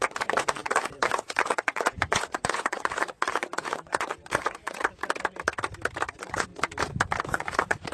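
A small crowd clapping, many quick claps overlapping without a break.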